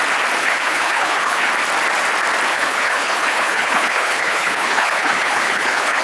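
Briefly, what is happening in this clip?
Large audience applauding steadily: a long, unbroken standing ovation of many hands clapping.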